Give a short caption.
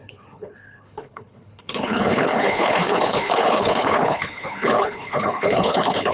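A few light taps.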